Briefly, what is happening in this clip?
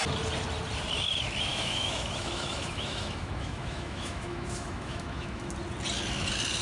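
Electric radio-controlled buggy running on a dirt track.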